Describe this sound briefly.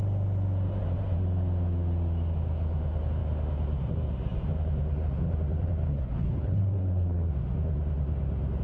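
Honda CBR650F inline-four engine running at road speed over wind and road noise, its pitch stepping down and back up several times. A faint steady high ringing sits over it, which the rider takes for a magnetic-field noise picked up when passing underground cables or high-voltage lines.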